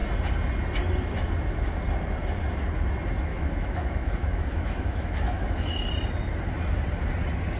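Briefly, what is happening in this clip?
Freight train of covered hopper cars rolling slowly past: a steady low rumble with faint clicks from the wheels and couplers.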